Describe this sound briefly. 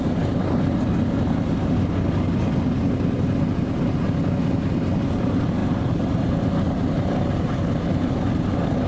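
Scottish Aviation Twin Pioneer's Alvis Leonides radial piston engines and propellers running at a steady low drone, heard inside the cabin as the aircraft taxis over tarmac.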